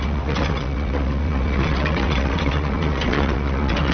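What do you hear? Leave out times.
Yanmar ViO80 excavator's diesel engine running steadily as the machine travels over fresh fill.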